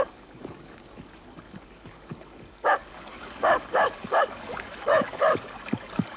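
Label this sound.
dog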